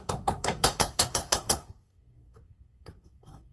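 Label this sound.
utensil in can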